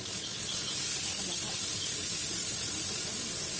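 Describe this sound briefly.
Chicken pieces sizzling in a hot wok while a metal spatula stirs and scrapes them around, with bursts of spatula scrapes and clicks against the wok over a steady frying hiss.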